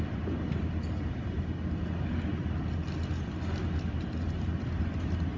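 Steady low rumble of gymnasium room noise from a waiting audience, with a few faint clicks and rustles.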